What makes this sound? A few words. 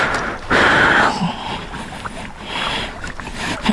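breathing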